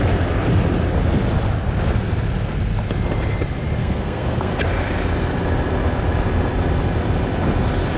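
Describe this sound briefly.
Wind buffeting the microphone over the steady running of a Honda automatic scooter's engine and its tyres on the road, cruising at an even speed.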